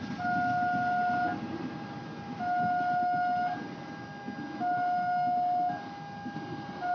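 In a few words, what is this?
level crossing alarm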